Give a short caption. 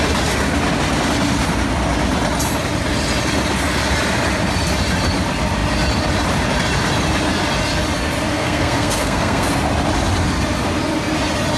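Freight cars of a mixed freight train rolling past close by: a steady loud rumble and clatter of steel wheels on the rails.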